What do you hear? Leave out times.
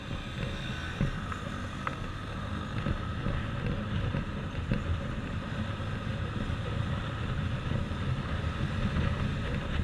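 Motorcycle engine running steadily at cruising speed, heard from the bike itself, with wind noise on the microphone.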